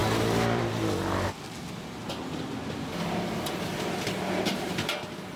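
A motor vehicle's engine revving up close, its pitch rising, cut off abruptly about a second in. After that, quieter street background with a few light clicks.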